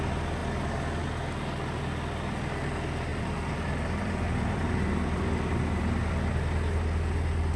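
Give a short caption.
Scania P280 truck's five-cylinder diesel engine idling steadily.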